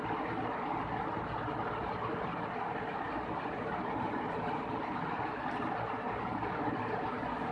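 Steady background noise: an even hum and hiss with no distinct events.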